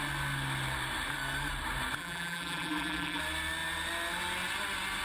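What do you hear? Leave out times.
A Top Race Junior car's V6 racing engine heard from inside the cockpit, loud throughout, its pitch climbing and dropping again and again as it is driven at race pace through the gears.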